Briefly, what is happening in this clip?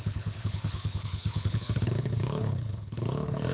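Tuned Honda EX5 Class 1 single-cylinder four-stroke engine with a 58 block, idling with a fast, even exhaust beat.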